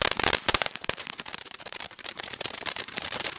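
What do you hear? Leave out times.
Promise Land firework fountain burning.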